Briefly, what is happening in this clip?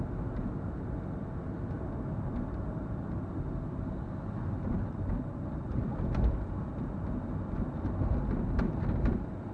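Car driving through city traffic: a steady low rumble of road and engine noise.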